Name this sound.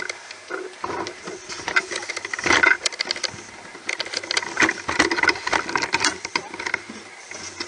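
footsteps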